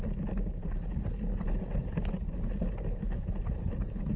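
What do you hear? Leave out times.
Wind rumbling on the microphone of a handheld camera carried by a man on the move, with scattered handling knocks.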